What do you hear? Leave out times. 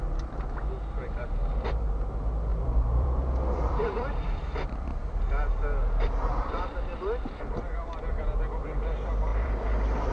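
Steady low rumble inside a car's cabin, picked up by a dashcam, as the car idles and creeps forward in slow traffic.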